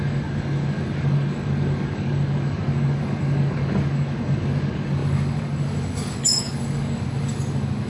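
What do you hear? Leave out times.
Interior running noise of an NS VIRMm double-deck electric train at speed.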